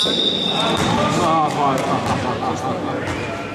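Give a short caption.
Basketball game in a gymnasium, echoing in the hall: players' and coaches' voices calling over one another, with the ball bouncing on the court.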